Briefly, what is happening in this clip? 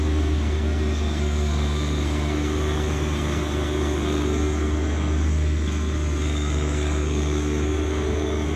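John Deere 1025R subcompact tractor's three-cylinder diesel engine running steadily.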